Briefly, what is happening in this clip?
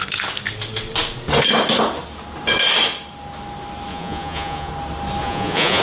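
Clinking and clattering of kitchenware being handled: a run of sharp clicks and knocks.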